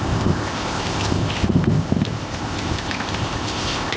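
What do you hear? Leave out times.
Wind buffeting the microphone in a low, gusting rumble, with choppy reservoir water lapping and a few faint ticks.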